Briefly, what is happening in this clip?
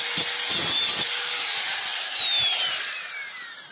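Angle grinder grinding against the rusted steel of a car chassis rail, a loud grating noise over a steady high whine.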